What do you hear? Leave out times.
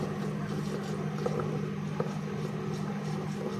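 Liquid in an open can of tuna heating on an electric ceramic hob, starting to simmer.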